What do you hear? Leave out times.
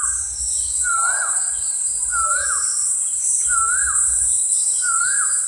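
Evening insect chorus of crickets, a steady high-pitched chirring.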